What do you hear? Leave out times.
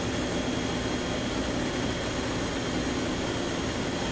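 Leadwell V 20iT vertical machining centre running, its spindle spinning a cutter against a part on the tilting rotary table, with a steady loud whir and a high steady whine.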